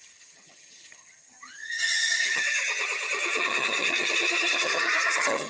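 Horse whinnying: one long neigh of about four seconds that starts with a rising squeal and then shakes its way slowly down in pitch.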